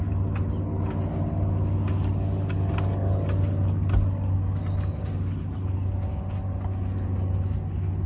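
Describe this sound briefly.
Hens pecking and scratching in straw, with faint scattered clicks.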